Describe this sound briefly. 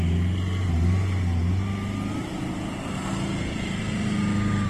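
SUV engine labouring under load as the vehicle climbs a steep bank, its low drone rising and falling in pitch with the throttle.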